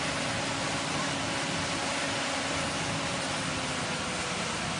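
Pierce Impel fire engine running its pump hard to feed a deck gun. A steady engine and pump drone blends with the rush of the water stream, and a low hum drops out about four seconds in.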